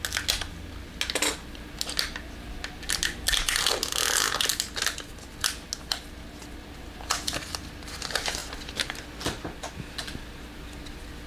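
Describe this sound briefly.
Trading cards being handled and flipped through: a string of small clicks and ticks from the card stock.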